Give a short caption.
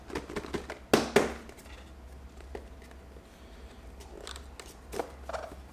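A tight-fitting packaging box being worked open by hand: scattered clicks, scrapes and rustling.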